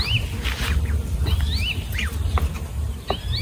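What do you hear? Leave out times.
Ducklings peeping.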